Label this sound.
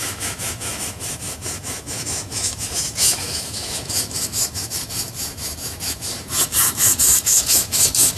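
sandpaper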